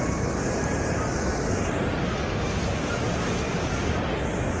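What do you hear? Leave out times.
Low, steady background noise of a live broadcast: the ambience of a large concert hall with tape hiss, with no distinct events.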